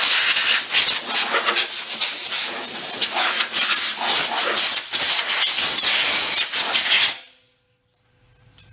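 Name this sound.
spray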